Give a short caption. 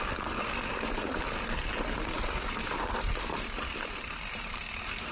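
Mountain bike riding down a dirt trail: tyres rolling over dirt and leaves and the bike rattling over the bumps, with a low rumble of wind on the camera microphone.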